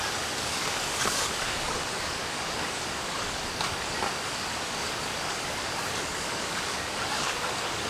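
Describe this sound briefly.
Mountain stream rushing steadily over rocks, with a few faint taps and clicks on top.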